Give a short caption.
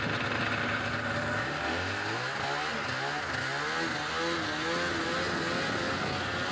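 Vintage two-stroke snowmobile engines running at speed, among them a 1974 Ski-Doo TNT 400 Free Air's fan-less air-cooled engine.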